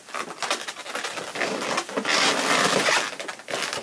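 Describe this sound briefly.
Marker pen squeaking across inflated latex balloons as dots are drawn on them.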